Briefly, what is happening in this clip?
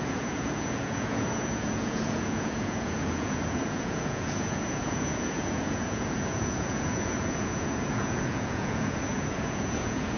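Steady drone of a 600 mm-wide industrial frying line and factory machinery running, a low hum under an even rush of noise with a thin, constant high whine. A few faint ticks sound over it.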